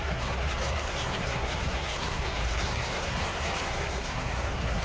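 Vinegar being poured steadily into a container over the bullets to soak them for rust cleaning, a continuous pouring trickle that starts at the opening.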